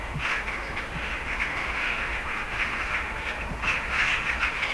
Vrouwvlietpad, Mechelen, België - Kauwtjes Dijkstein
Thousands of jackdaws in the trees of castle domain Dijkstein
Mechelen, Belgium, 19 January 2019, 17:23